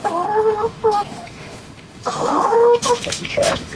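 Chicken clucking in two short bouts, one about a second long near the start and another a little past the middle.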